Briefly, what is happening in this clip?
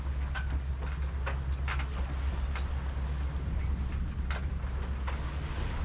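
Wind buffeting the microphone on a sailing yacht under way, a steady low rumble, with irregular short splashes and ticks from water along the hull.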